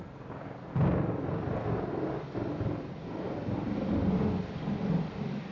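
Thunderstorm: rolling thunder over rain, with a sudden loud thunderclap about half a second in that rumbles on.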